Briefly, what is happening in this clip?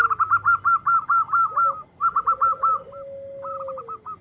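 Zebra dove cooing.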